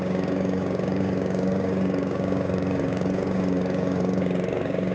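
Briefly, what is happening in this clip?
Cobra MX484SPCE lawn mower's 173cc petrol engine running steadily while the rotary mower cuts and collects grass at its lowest cutting height.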